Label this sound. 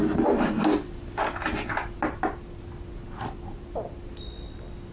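coin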